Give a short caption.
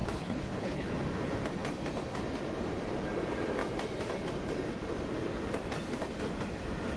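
Cars of a long CSX mixed freight train (covered hoppers, boxcars and gondolas) rolling steadily past: a continuous rumble of steel wheels on rail with a clickety-clack over the rail joints.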